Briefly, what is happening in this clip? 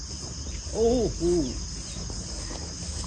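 Steady high-pitched chorus of crickets and other insects.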